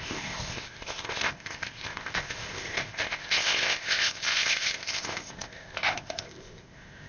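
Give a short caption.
Thin plastic and paper packaging being crinkled and torn by hand.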